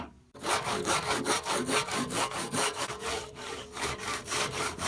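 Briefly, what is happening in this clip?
A handful of sharp knocks and clicks.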